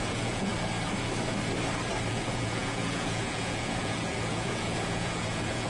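Steady machine hum with a rushing, even noise at an unchanging level, and a couple of faint clicks over it.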